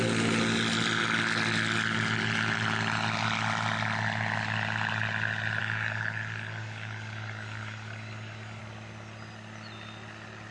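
Wheeler Express homebuilt plane's propeller engine giving a steady drone at an even pitch, fading steadily as the plane flies away.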